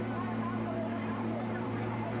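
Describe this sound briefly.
Fire truck engine running steadily to drive the hose pump, a constant low drone, with many people shouting and talking over it.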